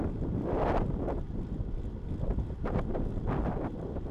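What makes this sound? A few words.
wind noise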